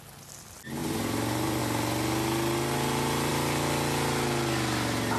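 Car engine held at high revs during a burnout, starting about a second in and running steadily, its pitch rising slightly and then easing back down.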